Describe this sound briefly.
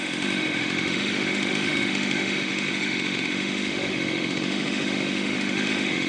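Two-stroke chainsaw on a chainsaw mill, fitted with a ripping chain, running hard under load as it rips a slab lengthwise from a log.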